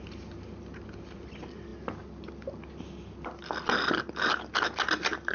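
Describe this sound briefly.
Small paper mango-drink cartons crinkling and clicking as straws are pushed through their foil holes.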